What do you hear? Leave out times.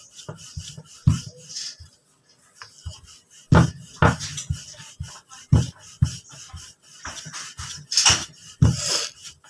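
Wooden rolling pin rolling out a roti on a round wooden board: rubbing strokes with irregular knocks of wood on wood as the pin is pushed and lifted.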